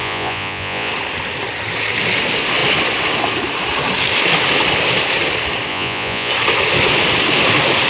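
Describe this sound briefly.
Small sea waves washing against shoreline rocks.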